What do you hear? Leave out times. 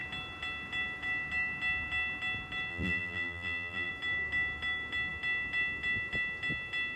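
Railway level-crossing warning bell ringing with rapid, evenly spaced strikes, signalling that a train is approaching.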